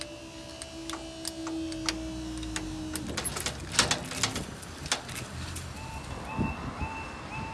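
Level-crossing yodel alarm starting about five and a half seconds in: a two-pitch warble repeating about twice a second, warning that the barriers are about to come down. Before it come a few sharp clicks.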